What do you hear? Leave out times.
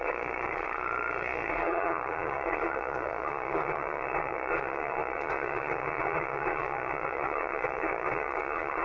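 Steady static hiss from a Yaesu FT-450 transceiver's speaker while it receives on the 11-metre CB band in upper sideband, with no station coming through.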